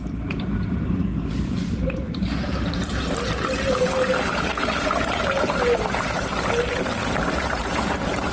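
Large fish pieces deep-frying in hot oil in an aluminium pot, sizzling and crackling steadily. The sizzle starts loud about two and a half seconds in.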